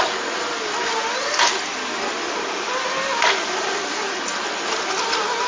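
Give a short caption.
Toyota forklift truck's engine running with a wavering note, while the broken fibreglass wreckage of a yacht gives about five sharp cracks and clanks as it is pushed and shifted.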